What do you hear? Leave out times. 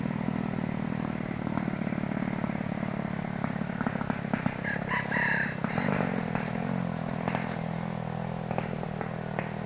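Red junglefowl hen clucking.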